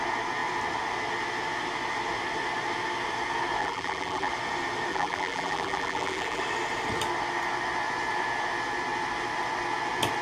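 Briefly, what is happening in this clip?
Vertical milling machine's spindle running steadily with a drill bit in its chuck, drilling a half-inch-deep hole into a small part held in a machine vise.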